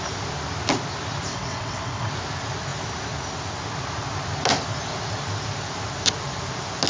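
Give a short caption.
Shovel blade striking into soil as a man digs a deep hole, about five sharp chunks at uneven intervals.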